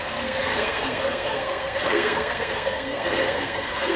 velbert, langenberg, hauptstrasse, abwasserkanal
wasserabfluss unter kanaldeckel, direktmikophonierung mono
project: :resonanzen - neanderland soundmap nrw: social ambiences/ listen to the people - in & outdoor nearfield recordings